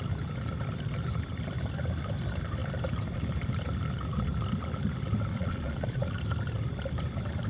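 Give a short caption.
Running water flowing steadily, with no breaks, and a thin, steady high-pitched whine above it.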